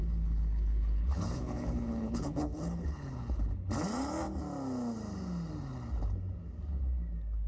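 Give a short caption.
Tuned BMW M5 F90 Competition's 4.4-litre twin-turbo V8 through an Akrapovic exhaust, idling.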